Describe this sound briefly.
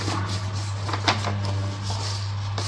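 A sheet of paper being handled and folded into a paper airplane on a cloth-covered table: rustling, crinkling and light taps as the sheet is turned over and creased.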